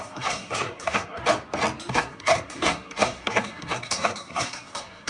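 Half a coconut being scraped against the toothed metal blade of a coconut scraper, shredding the white flesh. The scraping strokes are rhythmic, about three a second.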